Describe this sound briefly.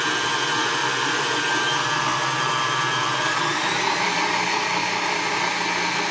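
Electric stand mixer whipping buttercream, its motor whining steadily.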